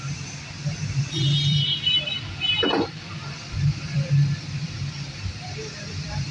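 A low, steady engine rumble, like a vehicle running nearby, with a single sharp click about three seconds in.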